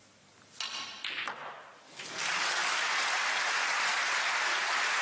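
Sharp clicks of a snooker cue and balls striking, three knocks in quick succession about half a second in, followed from about one and a half seconds in by a crowd applauding a successful pot.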